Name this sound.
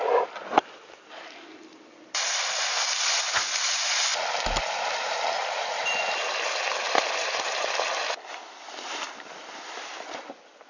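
frying steak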